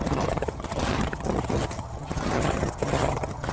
berlin, tempelhofer feld: grasland - the city, the country & me: grassland
cold and windy afternoon (-10 degrees celsius), snow walk, steps in the snow
the city, the country & me: december 4, 2010
Berlin, Germany, 4 December, ~15:00